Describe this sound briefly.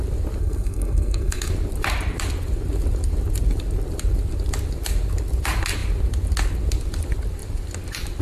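Campfire burning.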